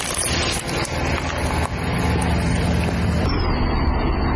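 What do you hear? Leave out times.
Car engine running with the tyre rolling slowly on asphalt, picked up close to the wheel as a steady low hum.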